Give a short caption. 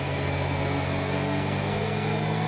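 Suzuki Bandit 600 inline-four motorcycle engine under way, its revs rising and falling repeatedly as the rider accelerates out of bends and rolls off into them.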